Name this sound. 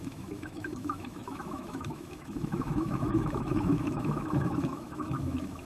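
water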